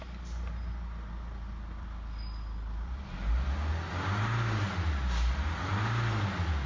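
Mitsubishi Space Star's 1.9 turbodiesel F9Q four-cylinder engine idling steadily just after starting. About three seconds in it is revved twice, the pitch rising and falling each time, up to about 2000 rpm.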